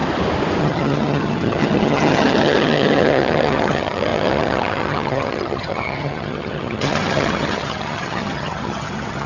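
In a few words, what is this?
waves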